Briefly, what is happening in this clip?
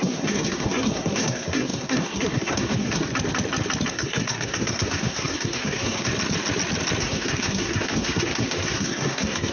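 Old single-cylinder stationary diesel engines running with a fast, steady firing beat.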